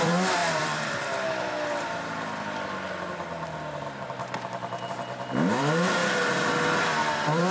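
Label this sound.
snowmobile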